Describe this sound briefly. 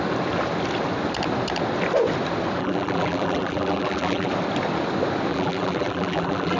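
Mountain stream running steadily over rocks, with a few splashes and plops from hands washing a raw chicken and rinsing a metal tray in the water.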